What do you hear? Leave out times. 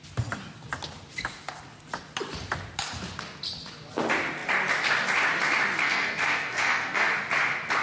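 Table tennis ball clicking a few times on the table.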